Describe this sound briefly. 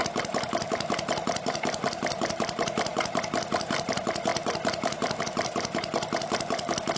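Self-built model flame-eater (vacuum) hot-air engine running steadily, drawing the burner flame in through its slide valve on each cycle, with a fast, even ticking rhythm and a steady underlying tone.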